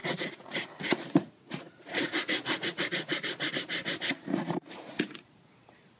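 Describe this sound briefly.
Abrasive pad scrubbing the corroded terminals of an outboard ignition coil, cleaning them for a good electrical contact: rapid back-and-forth strokes in two runs with a short break between.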